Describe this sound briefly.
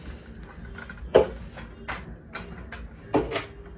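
Irregular clicks and light knocks from handling the ring light and its phone clamp, about ten in all.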